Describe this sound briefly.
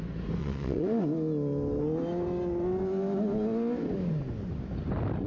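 Sport motorcycle engine running and being revved while riding.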